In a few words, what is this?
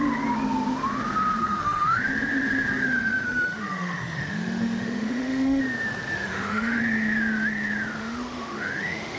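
soundtrack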